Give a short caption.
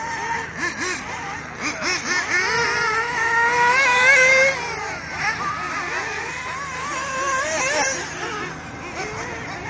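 Radio-controlled off-road buggies being driven around a dirt track, their small high-pitched motors revving up and down as they accelerate and brake.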